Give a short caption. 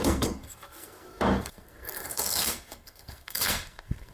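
Hand tools and cure materials being taken off a freshly cured carbon-fibre patch on a bike frame: a spring clamp released and the thin sheet metal and peel-off layers pulled away. About five separate sharp clacks and rasping tearing sounds.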